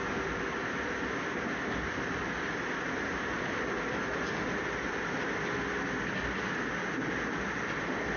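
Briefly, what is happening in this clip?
Running sound of a Nagoya Municipal Subway 3000 series chopper-control electric train at speed, heard inside the car: steady rolling noise of wheels on rail.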